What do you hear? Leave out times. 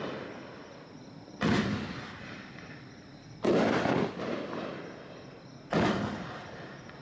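A 9-shot, 500-gram consumer fireworks cake firing its aerial shots.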